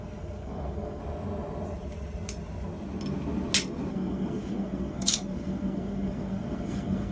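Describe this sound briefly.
Hand hammer striking red-hot round steel on a steel anvil block. A few single blows come first.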